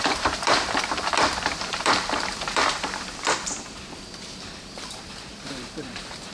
Soundscapes > Nature
031 BAMBOO ROCKIN'BAMBOO LEAVES
bamboo, leaves